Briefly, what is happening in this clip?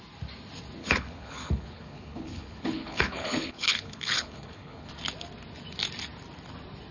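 Irregular crackles, clicks and knocks of onions being handled and prepared by hand, at uneven intervals, with a few sharper knocks among them.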